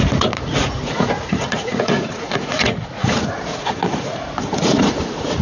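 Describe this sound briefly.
Gloved hands pressing and rubbing a felt trunk-lid liner back into place, with several sharp clicks as its plastic push-in retaining clips snap home.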